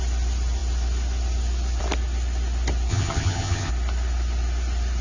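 Volkswagen New Beetle's engine idling steadily, heard from inside the cabin, with two faint clicks about a second apart near the middle.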